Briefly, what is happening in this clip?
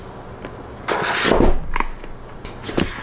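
Cardboard phone packaging being handled: the box lid and inner tray sliding and scraping, and a paper card rustling, in irregular scrapes and taps. A faint steady low hum runs underneath.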